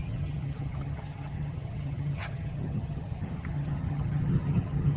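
Crickets trilling steadily in one unbroken high note, over a low uneven rumble on the microphone that grows louder toward the end, with a single sharp click about two and a half seconds in.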